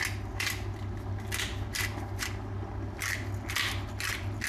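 Hand-twisted pepper mill grinding black peppercorns, a series of short dry rasping crunches about two a second, one per twist of the mill.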